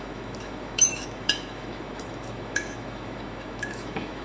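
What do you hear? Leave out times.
Metal fork clinking and tapping against a plate while picking up noodles: a few sharp clinks.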